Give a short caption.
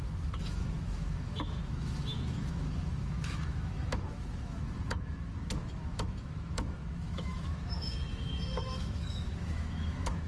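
Cleaver chopping roast duck on a thick wooden chopping block: a dozen or more sharp, irregularly spaced chops, over a steady low rumble of street traffic.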